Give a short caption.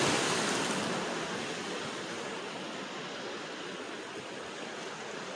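Sea waves surging and washing against shore rocks in a steady rush of surf.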